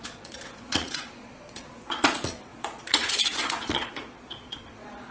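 Hard plastic parts of a toy play-dough press clicking and clattering as they are handled and fitted together, with a longer rattle a little past the middle.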